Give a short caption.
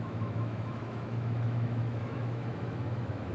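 A steady low mechanical hum under a background hiss.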